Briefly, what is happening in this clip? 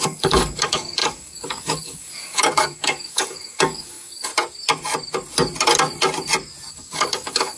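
Irregular metal clicks and taps of an open-end wrench being fitted, turned and repositioned on a steel fuel line nut as it is unscrewed from a diesel tractor's fuel filter head.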